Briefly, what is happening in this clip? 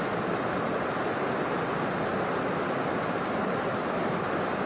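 Steady rushing of water, an even hiss that does not change.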